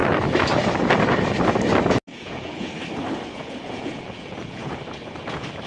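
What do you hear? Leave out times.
Passenger train running on the track, its wheels clattering over rail joints and points while another train passes close alongside.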